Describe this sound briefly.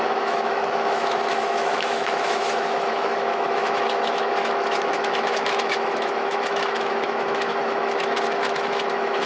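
Cabin noise of a Chizu Express HOT7000 series diesel limited express train under way.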